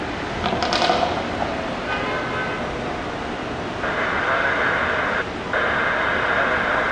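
Steady rumble of jet airliner engines. A higher hiss cuts in twice with sudden starts and stops, about three and a half seconds in and again about five and a half seconds in.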